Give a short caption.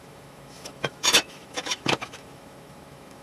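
Pencil drawn along a metal speed square onto a teak board.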